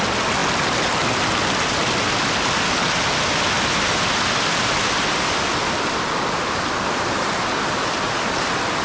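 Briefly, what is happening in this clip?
Shallow river rushing fast over flat rock ledges in small white-water cascades: a loud, steady wash of water close by.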